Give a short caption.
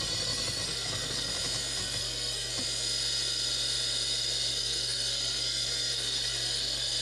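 Seagate Barracuda 18XL ST318436LW 18 GB SCSI hard drive spinning at 7,200 RPM with a steady ball-bearing whine, its heads seeking in irregular patches of soft chatter as the operating system loads from it at boot.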